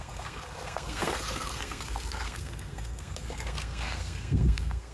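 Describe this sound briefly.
Water splashing and trickling as a fine-mesh hand net is swept through shallow, muddy stream water and lifted out.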